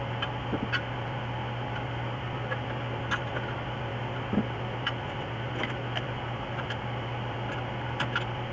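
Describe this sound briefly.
Scattered light metallic clicks and taps of hand tools (pliers and a driver) on steel muffler parts as the muffler end cap and baffle are fitted.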